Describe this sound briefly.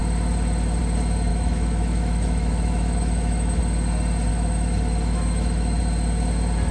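Steady low mechanical hum, like a motor or fan running.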